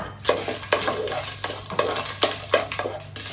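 Wooden spatula stirring and scraping dried red chillies as they fry in a nonstick pot, in quick, uneven strokes about three a second.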